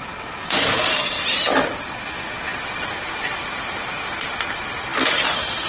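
Knocks and clicks from a desktop computer's CD drive tray: a sharp knock about half a second in and another about five seconds in, with two light clicks of the eject button just before the second.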